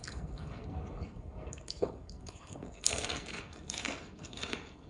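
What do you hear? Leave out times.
Crisp deep-fried Vietnamese spring rolls (chả giò) with beer-dipped rice-paper wrappers being bitten and chewed, crunching in scattered bouts, with a few light clicks of chopsticks and a spoon against bowls.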